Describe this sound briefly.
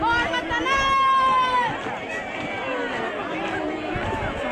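A troop of schoolgirls shouting marching chants in unison over a crowd of onlookers.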